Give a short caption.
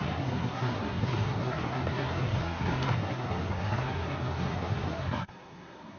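Helicopter flying low overhead: a loud, steady rotor and engine noise with a deep throb.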